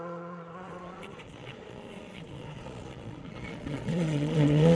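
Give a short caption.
Škoda Fabia Rally2 cars at full attack on a gravel stage. The engines rev up and drop back repeatedly through gear changes and lifts, over several separate passes.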